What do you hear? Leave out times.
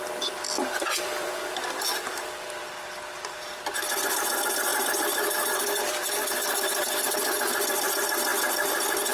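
Sharpening stone on a guided-rod knife sharpener worked back and forth along a clamped chef's knife edge: a steady scraping rasp in three long spells.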